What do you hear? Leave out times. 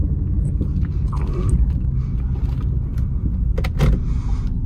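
Ryko Voyager II car wash running, heard from inside the car: a steady low rumble with a few knocks.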